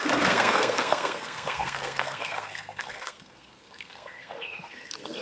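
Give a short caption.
Fish splashing and thrashing at the surface of shallow water, in three bursts with the last the longest: spawning fish, which the angler takes for crucian carp. Small birds chirp throughout.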